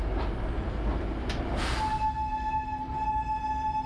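Kalka–Shimla narrow-gauge train running with a steady rumble and rail noise. About halfway through, a locomotive horn starts and holds one steady note.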